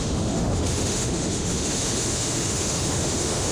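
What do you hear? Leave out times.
Go-kart engine running at speed, heard from on board the kart: loud and steady.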